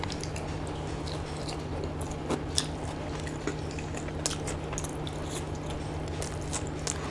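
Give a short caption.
Close-miked eating sounds: chewing and wet mouth clicks and lip smacks over a mouthful of khichdi, along with the squish of fingers mixing the soft rice-and-lentil khichdi on the plate.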